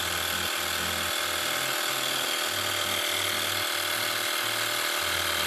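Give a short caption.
Homemade 12V electric air pump, a DC motor driving a small piston compressor, running steadily with a fast mechanical rattle while it inflates a motorcycle tyre through the hose.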